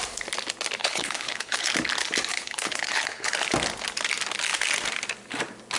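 Plastic hard-drive packaging crinkling and rustling with many small clicks and a few light knocks, as a 3.5-inch hard drive is handled and unwrapped.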